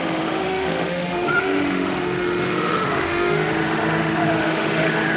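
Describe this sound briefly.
Modified car's engine held at high revs while its tyres squeal in a steady skid, as in a powerslide or burnout.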